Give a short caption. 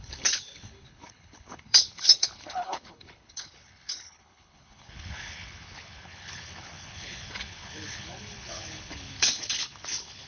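Steel sparring longswords clashing: a series of sharp metallic clinks.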